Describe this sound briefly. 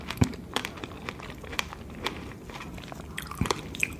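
Close-miked biting and chewing of fresh strawberries, with many sharp mouth clicks and smacks.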